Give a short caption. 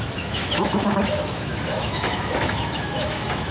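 Goats bleating now and then, with scattered scuffles and knocks, as a buck goat is brought to mount a doe in heat.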